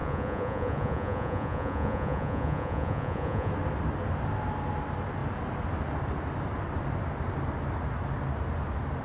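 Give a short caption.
Jet airliner engines.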